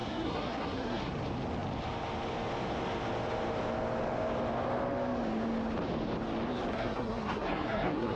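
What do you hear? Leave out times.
Yamaha GP1800R SVHO jet ski's supercharged engine running at speed, its pitch wavering with the throttle, under heavy wind and water rush.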